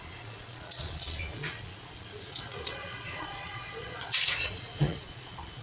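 Several light clicks and taps of a kitchen knife and raw onion rings against a plastic cutting board as the rings are pried apart and moved, over a steady low hum.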